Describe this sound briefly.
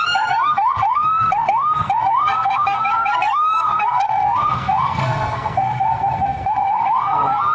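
Several police motorcycle escort sirens sounding at once, each repeating a quick rising whoop so that they overlap into a continuous wail.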